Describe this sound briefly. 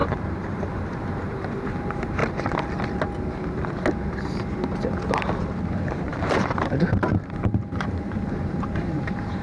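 Airliner cabin during boarding.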